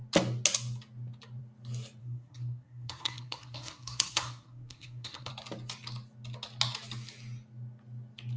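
Computer keyboard typing: short runs of keystroke clicks with brief pauses between them.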